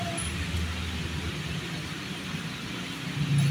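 Steady low vehicle-like rumble with an even hiss over it, swelling slightly shortly before the end.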